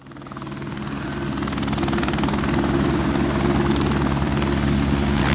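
Helicopter sound with a rapid, even rotor beat over a low engine drone, fading in from silence and building steadily louder.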